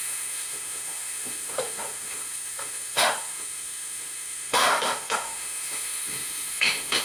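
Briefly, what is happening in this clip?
Chopped vegetables sizzling in oil in a nonstick wok, stirred with a wooden spatula that scrapes and taps the pan.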